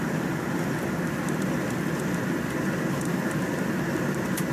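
Steady low rumble of a car's engine and tyres heard from inside the cabin, driving slowly on a snow-covered highway, with a few faint light ticks.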